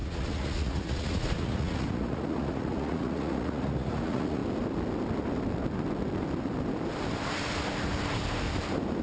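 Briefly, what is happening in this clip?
Sea-Doo personal watercraft running underway: a steady engine drone buried under heavy wind buffeting on the microphone and the rush of water along the hull, with stretches of louder spray hiss that come and go.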